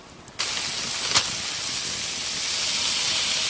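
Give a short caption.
Bacon strips sizzling in a hot frying pan over a campfire.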